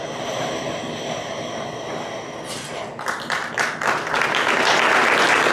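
Audience applause, starting as scattered claps about halfway through and building to full clapping near the end. Before it, several steady high tones hold over a low rumble.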